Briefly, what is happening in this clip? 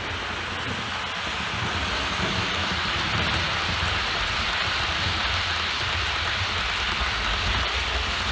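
Model freight train rolling past close by.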